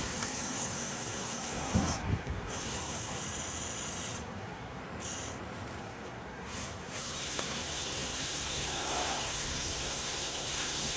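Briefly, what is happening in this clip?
Small electric motors of a remote-controlled LEGO Technic bulldozer whirring with a high hiss in spurts as its tracks and blades are driven, starting and stopping several times.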